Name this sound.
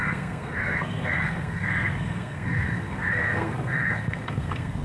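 crow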